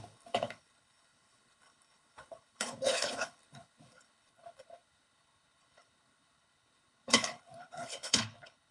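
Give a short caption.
Metal spatula scraping and knocking against a metal frying pan as noodles are lifted out onto a plate, in scattered clatters with quiet gaps between.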